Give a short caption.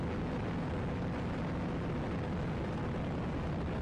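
Cabin roar of an Audi RS3 at very high speed in top gear: its turbocharged five-cylinder engine at high revs under dense wind and road noise.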